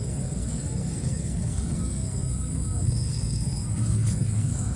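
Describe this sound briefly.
Crickets chirping in a steady, high-pitched trill, over a continuous low rumble.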